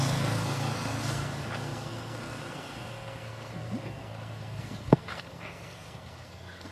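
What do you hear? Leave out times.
Road traffic passing close by: two vehicles go past one after the other, each swelling up and fading away.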